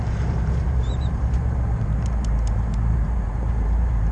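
Steady low rumble of the fishing boat's engine with wind buffeting the microphone, the rumble swelling about halfway through. A few faint clicks come near the middle.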